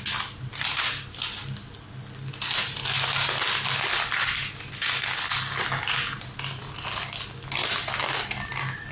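Parchment baking paper rustling and crinkling in a series of short bursts as it is lifted to roll up a sponge cake.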